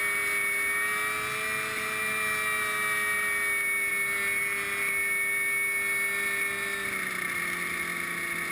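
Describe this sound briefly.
Engine of a riding lawn mower converted into a snow vehicle, running at a steady high speed through its upright exhaust stack.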